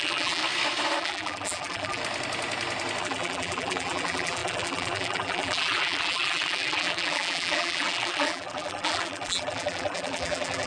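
Disc wood chipper running steadily and chipping branches fed into its chute: louder stretches of grinding and crackling at the start and again from about five and a half to eight and a half seconds in, with a few sharp cracks as the wood breaks up.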